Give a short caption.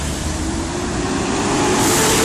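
City street traffic with a diesel city bus pulling in close alongside.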